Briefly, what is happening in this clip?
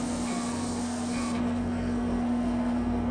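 NJ Transit diesel-hauled commuter train, a GP40PH-2 locomotive with Comet coaches, pulling through the station with steady wheel-on-rail rumble.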